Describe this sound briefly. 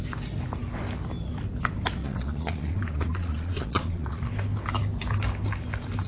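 Siberian husky chewing a dental chew stick: faint, irregular crunching and clicking of its teeth on the stick.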